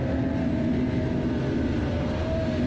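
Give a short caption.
Motorcycle engine running under way, its note rising and falling with throttle and gear changes, over a steady rush of noise.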